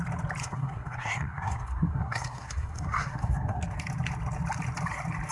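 Water lapping and sloshing against the hull of a small boat at sea, over a steady low rumble of wind on the microphone, with scattered light clicks. A short hiss comes just before the end.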